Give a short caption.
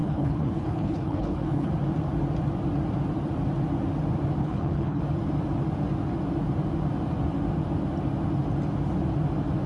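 Steady cabin drone of a Boeing 737-700 in flight, heard from a window seat over the wing: the CFM56-7B turbofan engines and rushing airflow, an even low hum that does not change.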